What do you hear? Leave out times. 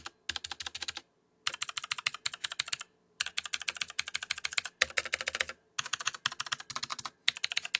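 Fast typing on a 1STPLAYER Firerose MK3 mechanical keyboard with Outemu Blue clicky switches.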